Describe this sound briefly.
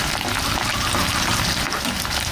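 Chili-and-tomato sambal sizzling in oil in a frying pan, a steady crackle of fine pops as the sauce fries around pieces of pindang tongkol.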